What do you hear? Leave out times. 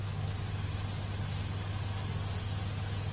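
A steady low mechanical hum, like an engine or motor running.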